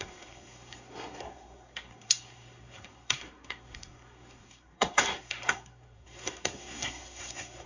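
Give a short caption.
Laptop slid into a padded fabric sleeve and desk items packed away: scattered sharp clicks and knocks against the wooden desk with fabric rubbing, over a steady low hum.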